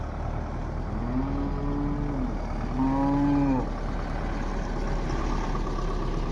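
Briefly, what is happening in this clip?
Cattle mooing.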